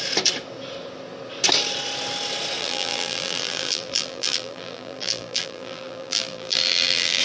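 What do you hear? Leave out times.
StorageTek SL48 tape library's robotic picker running its test cycle.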